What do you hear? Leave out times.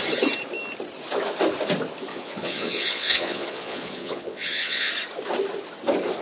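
Choppy water slapping against a small boat's hull, with wind on the microphone, while a fish is fought on a spinning rod.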